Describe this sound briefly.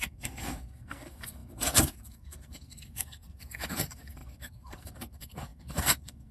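A box cutter slitting packing tape and scraping along a cardboard box.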